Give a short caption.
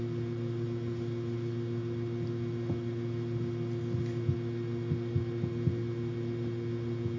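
A steady low hum, with occasional faint clicks and taps as a metal casting flask and small tools are handled on a work surface.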